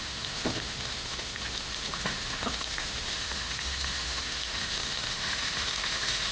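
Hot oil sizzling steadily in a wok as fresh Sichuan peppercorns fry with minced garlic and ginger, with a few light clicks and pops.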